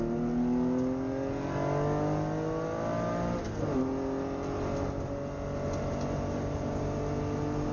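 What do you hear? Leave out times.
1967 Porsche 911S's air-cooled 2.0-litre flat-six engine, heard from inside the car, accelerating hard at the race restart after a safety car.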